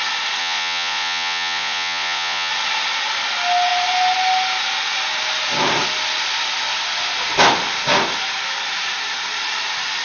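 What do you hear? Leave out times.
Steam locomotive letting off steam in a steady, loud hiss.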